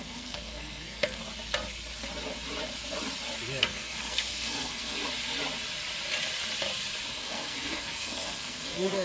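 Masala frying in ghee in a large aluminium pot: a steady sizzle, louder in the middle, as yogurt is stirred in with a steel ladle, with a few sharp clicks of the ladle against the pot.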